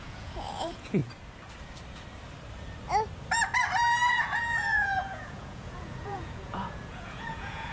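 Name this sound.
rooster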